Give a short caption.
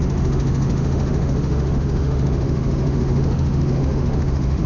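Robinson R44 helicopter in cruising flight, heard from inside the cabin: a loud, steady drone of rotors and engine.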